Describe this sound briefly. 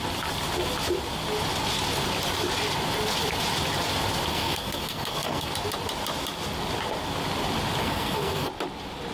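Steady kitchen noise.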